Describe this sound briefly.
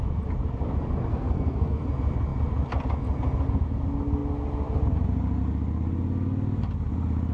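Kawasaki Vulcan 2000's 2-litre V-twin engine running under way, its pitch climbing several times as the bike accelerates.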